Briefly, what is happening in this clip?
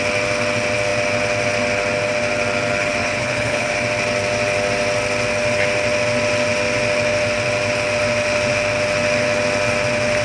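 Circular Knitic circular knitting machine running steadily, a continuous motor whir with a constant hum.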